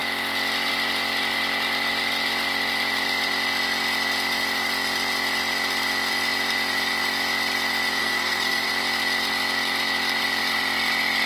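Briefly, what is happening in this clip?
Small engine of a Honda backpack motorised mist sprayer running steadily.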